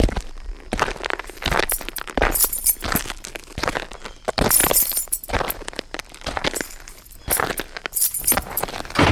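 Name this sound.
knocks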